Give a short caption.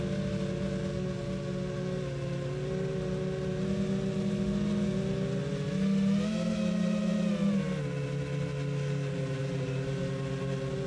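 Brushless motors and propellers of an FPV quadcopter running on a 4S battery, a steady multi-tone buzz that tracks the throttle.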